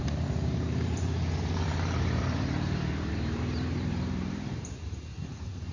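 A road vehicle's engine hum with slowly shifting pitch, fading out about four and a half seconds in.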